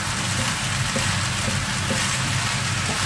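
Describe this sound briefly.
Rice and vegetables sizzling on full flame in a non-stick kadai while being stirred and tossed with a plastic spatula; a steady frying hiss with light scrapes and taps of the spatula.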